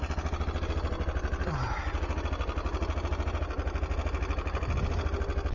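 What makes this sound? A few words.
motorcycle engine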